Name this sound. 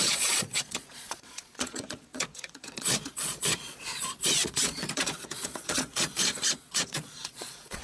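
cordless drill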